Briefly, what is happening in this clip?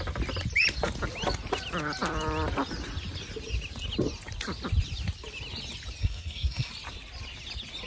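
A flock of ducklings peeping in a constant high chatter while chickens cluck among them.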